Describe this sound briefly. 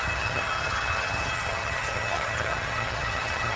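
Distant Airbus A319 airliner's twin jet engines at low thrust as the aircraft rolls along the runway: a steady high whine of several held tones over a constant low rumble.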